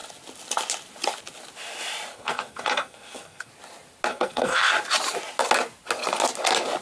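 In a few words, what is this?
slime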